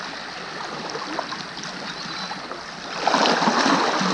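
Small waves of calm sea water lapping and washing against shoreline rocks, a soft even wash that grows louder about three seconds in.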